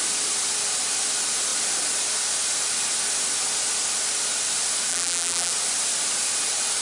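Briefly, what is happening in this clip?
Harbor Freight HVLP turbine paint sprayer running steadily: a constant rush of air from the spray gun and hose, with a faint steady whine from the turbine underneath.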